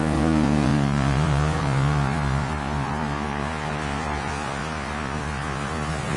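A vehicle engine hums, its pitch slowly dropping over the first three or four seconds and then holding low and steady, over a constant rushing noise.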